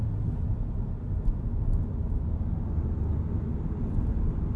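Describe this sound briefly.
Car interior noise while driving: a steady engine hum and road rumble heard from inside the cabin.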